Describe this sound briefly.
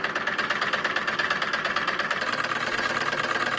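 Home-built V4 solenoid engine running: four copper-wound solenoids pull their plungers in turn, turning a crankshaft and brass flywheel, in a fast, steady mechanical clatter.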